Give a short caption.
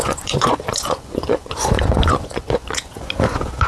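Biting and chewing a flat disc of black shale clay close to a clip-on microphone: a steady run of irregular crunches and snaps as pieces break off between the teeth and are chewed.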